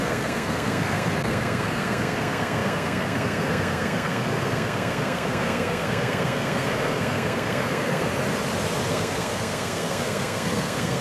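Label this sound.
waterfall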